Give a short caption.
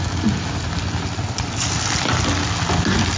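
Potato koftas frying in hot oil in a kadai.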